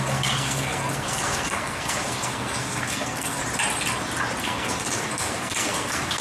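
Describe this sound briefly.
Light, irregular clicks and taps from kittens playing on a hard smooth floor.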